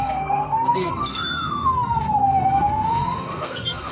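A siren wailing, its pitch rising and falling slowly about once every two seconds. A sharp metallic clink rings out about a second in.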